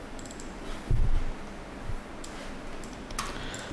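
A few faint, scattered computer mouse clicks over quiet room tone, with a low thump about a second in.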